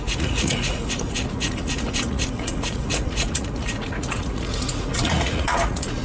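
Mukbang eating sounds: chewing, with many small scattered clicks of chopsticks against dishes, and one louder short noise about five and a half seconds in.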